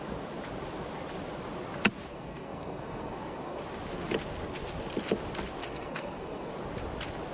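Steady rush of wind and churning river water below a dam, with a few short sharp clicks and taps; the loudest click comes about one and a half seconds in.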